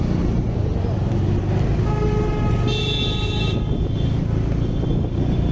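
A motorcycle on the move gives a steady low drone of engine and road noise. A vehicle horn honks for about a second and a half near the middle.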